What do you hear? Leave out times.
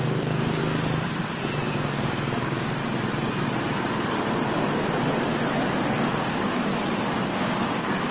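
Steady, high-pitched chorus of insects trilling in the vegetation.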